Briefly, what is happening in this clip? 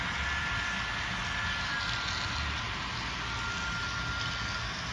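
N scale model double-stack container train running past on the layout: a steady running noise with an uneven low rumble and a faint high whine.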